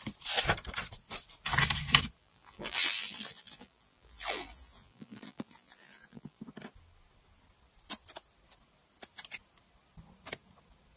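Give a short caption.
Sticker sheets and paper being handled.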